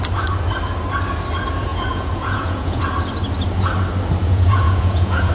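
Diesel engine of a CFR LDE (class 60-type) diesel-electric locomotive running with a steady deep rumble as it creeps forward on shunting duty. Short high-pitched squeals come and go on and off over it.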